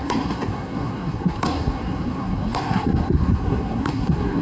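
A grass-court tennis rally: tennis balls struck by racquets and bouncing, a string of sharp pops about once a second, over low crowd noise, with a few dull thumps near the middle.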